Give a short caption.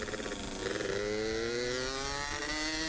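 Yamaha F1ZR's 110 cc single-cylinder two-stroke engine running hard under way, its pitch climbing as it revs out and dropping back several times, as at gear changes.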